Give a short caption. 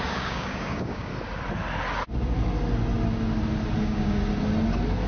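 City bus heard from inside while driving: a heavy low rumble with a whine that slowly rises and falls in pitch.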